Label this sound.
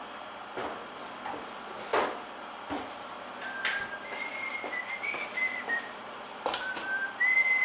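whistling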